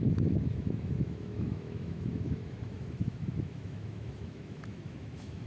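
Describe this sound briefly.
Wind buffeting the microphone: a low, uneven rumble that gradually eases off.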